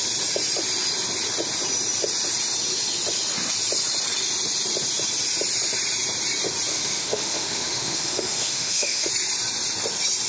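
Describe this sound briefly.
Freight train of open gondola wagons rolling past: a steady hiss and rumble of steel wheels on the rails, with frequent short clacks as the wheels cross rail joints.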